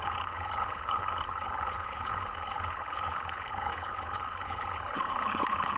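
Mountain bike riding: a steady rush of tyre and wind noise. About four and a half seconds in it turns to irregular rattling and clattering as the bike rolls over a rough dirt track.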